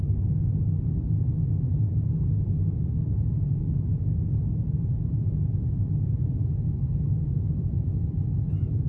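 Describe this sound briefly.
Cabin noise inside an Airbus A350-1000 climbing out after takeoff: a steady, loud low rumble of the Rolls-Royce Trent XWB engines and airflow over the fuselage, with no change in level.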